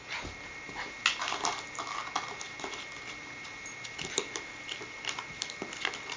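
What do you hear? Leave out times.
Blue plastic dog food bowl knocking and clattering as a puppy noses and tips it over the carpet.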